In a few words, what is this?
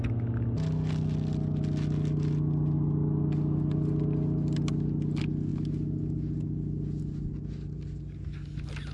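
trolling motor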